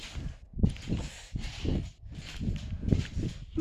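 Soft, irregular thumps about twice a second with rustling, from a child bouncing on a mattress while holding the camera.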